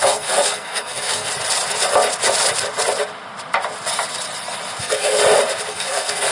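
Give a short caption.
Handling noise on a phone's microphone.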